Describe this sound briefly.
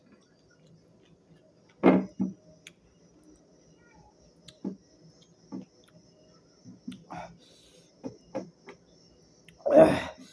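Close-up eating sounds of a person eating goat meat and rice by hand.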